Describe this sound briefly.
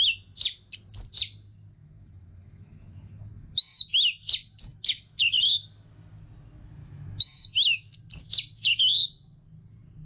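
Orange-headed thrush singing.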